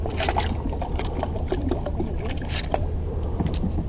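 Water poured from a plastic bottle into plastic tubs, faint, with scattered light clicks and taps.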